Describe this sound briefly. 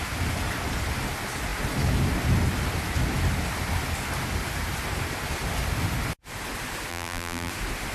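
Heavy rain pouring steadily onto a garden and ground, a dense even hiss, with low rumbles swelling now and then.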